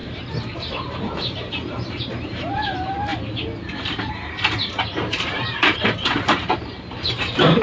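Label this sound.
rooster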